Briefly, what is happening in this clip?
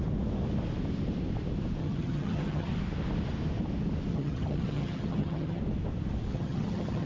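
Strong wind buffeting the microphone in a steady rumble, over choppy wind-driven waves washing against a concrete shoreline.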